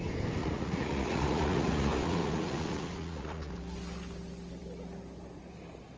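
Sea surf breaking and washing through the shallows, loudest about two seconds in, then fading away toward the end. A faint steady low hum runs underneath.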